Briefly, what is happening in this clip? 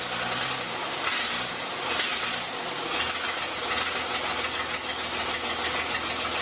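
Naturally aspirated Cummins 5.9 inline-six diesel running at idle on its first start after a rebuild, a steady diesel clatter.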